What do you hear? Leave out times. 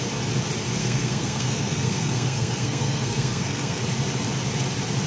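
Diced pork and vegetable filling sizzling steadily in a frying pan as it is stirred with a spatula, over a low steady hum.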